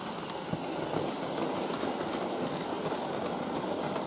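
Model railway train, a small tank locomotive pulling goods wagons, running along the track and over the points: a steady rolling rumble with a rapid run of clicks from the wheels crossing rail joints.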